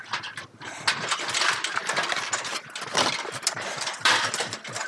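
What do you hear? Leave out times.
Irregular footsteps, knocks and clanks on an aluminium ladder as a person climbs down it, with clothing and handling rustle.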